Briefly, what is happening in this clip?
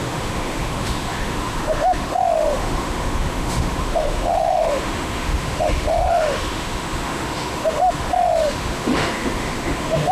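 Spotted dove cooing.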